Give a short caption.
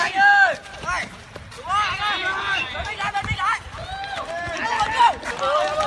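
Voices of footballers and onlookers calling out across an outdoor pitch during play, heard at a distance and overlapping, with a few short thuds.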